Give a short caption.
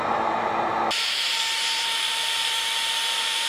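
Electric heat gun running, its fan giving a steady whine over a loud hiss of blowing air.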